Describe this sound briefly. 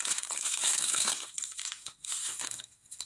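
Foil Pokémon TCG booster pack wrapper crinkling loudly as it is torn open and the cards are pulled out.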